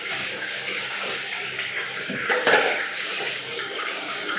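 Kitchen tap running steadily into a sink, with a brief louder clatter about halfway through.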